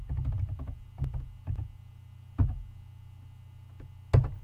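Keystrokes on a computer keyboard as a password is typed at a terminal prompt: a quick run of clicks at the start, then a few single taps, and one sharper, louder key press near the end. A steady low electrical hum runs underneath.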